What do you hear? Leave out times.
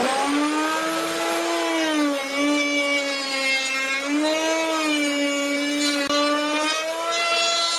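Table-mounted wood router starting up.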